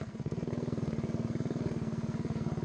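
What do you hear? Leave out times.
Predator 212 Hemi single-cylinder engine on a Coleman CT100U mini bike running under way.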